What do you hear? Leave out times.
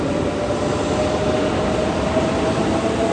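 JR West 681-series limited-express electric train departing, its GTO-VVVF inverter whining in tones that rise in pitch as it accelerates past, over the rumble of wheels on rail.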